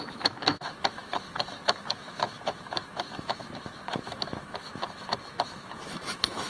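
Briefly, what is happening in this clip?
A ratcheting hand screwdriver clicking in quick runs as screws are backed out of a plastic door trim panel.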